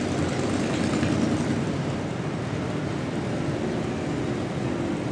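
Police cars passing close by, with a steady rumble of engines and tyres.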